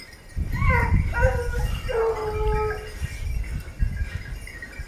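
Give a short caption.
Hunting hounds baying on a wild boar's trail: long, drawn-out bays, one after another.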